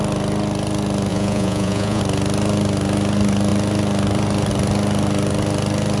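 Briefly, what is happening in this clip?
PowerSmart 170cc single-cylinder gas lawn mower engine running at a steady speed while cutting grass.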